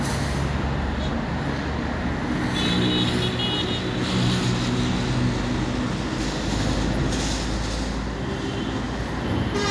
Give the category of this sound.
Soundscapes > Urban